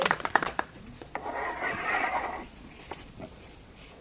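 Hand clapping from a small crowd, dying away within the first second, followed by a short soft rustle of indistinct noise.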